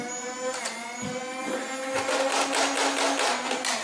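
Nerf N-Strike Modulus blaster's battery-driven flywheel motors whining as they spin up, rising in pitch. About one and a half seconds in comes a rapid run of about nine sharp clicks, from the trigger being pulled again and again, over a steady motor hum.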